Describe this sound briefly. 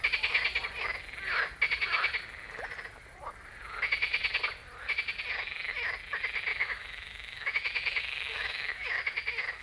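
A chorus of water frogs croaking.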